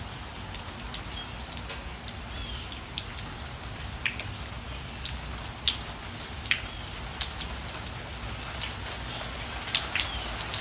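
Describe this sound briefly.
Rain falling.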